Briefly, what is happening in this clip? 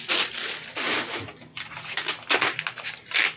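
Printed paper and its Xyron adhesive film and backing liner being handled and peeled apart by hand, crackling and rustling.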